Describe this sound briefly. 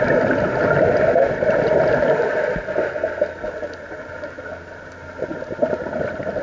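Scuba diver breathing through a regulator underwater.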